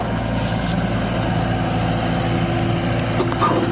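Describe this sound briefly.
Takeuchi TB290 compact excavator's diesel engine running steadily.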